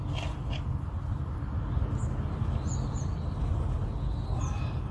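Steady low rumble of wind buffeting the microphone on an open shoreline, with a few faint, short, high bird chirps.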